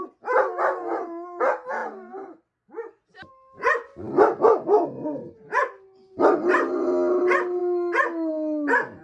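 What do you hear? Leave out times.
A Dutch Shepherd and a German Shepherd howling together: long, wavering, gliding howls overlapping one another, broken by short yips and barks.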